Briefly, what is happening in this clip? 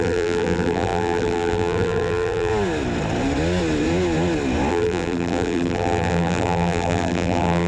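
Husqvarna FC250 four-stroke single-cylinder motocross engine at race pace, loud and close, its pitch rising and falling again and again as the throttle is opened and closed.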